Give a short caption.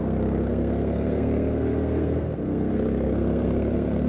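Indian Super Chief V-twin exhaust under way. The motorcycle cruises.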